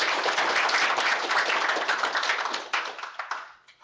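Audience applauding, a dense patter of many hands clapping that thins out and stops near the end.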